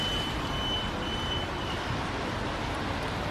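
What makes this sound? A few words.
reversing alarm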